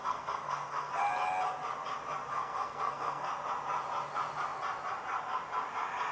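Hornby model steam trains running: the locomotive's digital (DCC) steam sound chuffing steadily over the running of wheels on the track. A brief pitched tone sounds about one and a half seconds in.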